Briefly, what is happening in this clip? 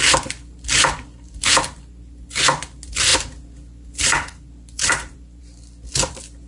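Chef's knife chopping thick Korean green onion into rounds on a wooden cutting board.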